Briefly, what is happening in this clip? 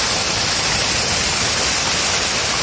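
Torrential rain and floodwater rushing across a street, a steady dense hiss and rush of water.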